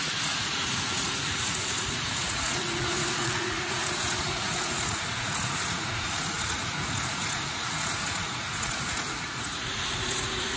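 Model 583 series electric train running along model track: a faint, steady rolling hiss, with a faint hum that comes and goes.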